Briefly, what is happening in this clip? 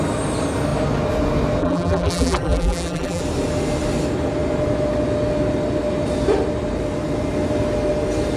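CNC nesting router spindle running and cutting through a wooden board panel: a steady high whine in several tones over a dense machine noise.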